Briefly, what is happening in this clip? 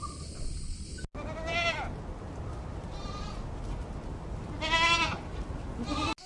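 Goats bleating.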